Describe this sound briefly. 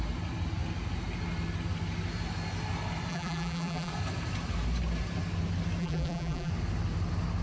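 A 1950 Ford coupe's engine running at a low, steady idle as the car creeps along.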